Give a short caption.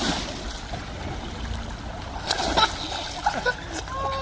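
Pool water splashing.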